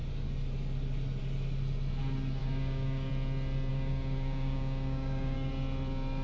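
Doosan DNM 500 CNC machining centre milling a plastic block (acetal or something similar), its spindle at 8000 rpm: a steady machine hum with several steady tones above it. A set of higher tones comes back in about two seconds in.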